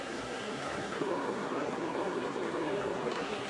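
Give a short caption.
An SUV's engine running with tyres rolling over a gravel track, against a steady rushing noise.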